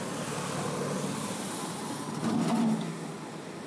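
Taipei Metro Wenhu line rubber-tyred train running slowly through the depot, a steady rumble and hiss, with a loud knock and rattle lasting about half a second, two and a half seconds in.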